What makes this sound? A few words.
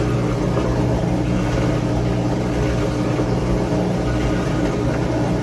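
washing machine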